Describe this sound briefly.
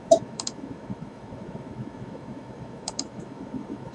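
Scattered light clicks of a computer mouse, about nine in all, several coming in quick pairs.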